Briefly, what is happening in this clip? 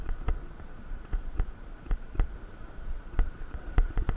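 Mountain bike rattling and knocking over a rough, muddy dirt track, heard through the camera mount as irregular sharp clicks and knocks.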